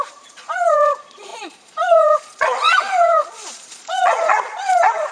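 Catahoula leopard dog tree-barking at a raccoon up a tree: a steady run of drawn-out barks, about one a second, each dropping in pitch and then holding. This is the dog's bark announcing that the quarry is treed.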